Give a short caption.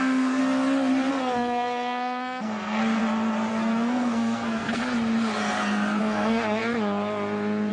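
Renault Clio Kit Car rally car's engine at high revs as it races uphill, the loud note climbing and dropping again and again with gear changes and lifts for corners.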